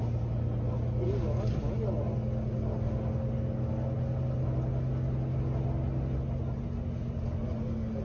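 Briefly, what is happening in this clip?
Volvo B9TL bus's six-cylinder diesel engine and Voith automatic gearbox heard from inside the lower deck under way, a steady loud drone.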